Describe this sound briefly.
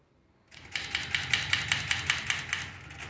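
Manual typewriter being typed on in fast runs of keystrokes, with short pauses between runs.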